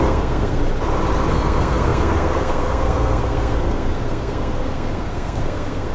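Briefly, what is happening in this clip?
Volvo semi truck's diesel engine running, heard inside the cab as the truck slows into a turn lane.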